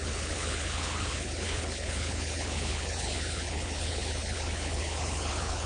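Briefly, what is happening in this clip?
A 500-bar high-pressure washer jet spraying continuously, giving a loud, steady hiss of water with a steady low hum underneath.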